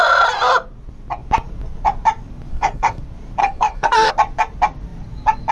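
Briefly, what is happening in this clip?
Rooster clucking in short, repeated calls.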